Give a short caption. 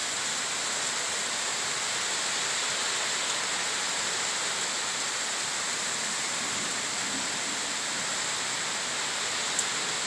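Heavy thunderstorm rain pouring steadily: a dense, even hiss with a few sharper ticks here and there.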